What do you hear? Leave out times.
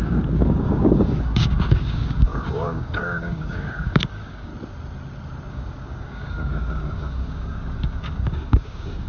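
Inside a slowly moving car: a steady low engine and road hum, with scattered clicks and knocks.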